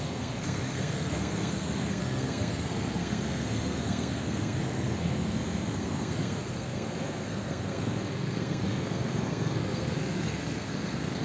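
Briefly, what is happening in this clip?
Steady rushing of floodwater pouring through a stream channel.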